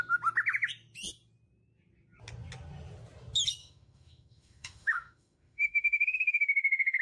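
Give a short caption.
White-rumped shama singing in separate phrases.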